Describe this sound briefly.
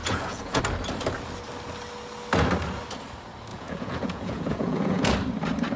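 Rear-loader garbage truck at work with its diesel running.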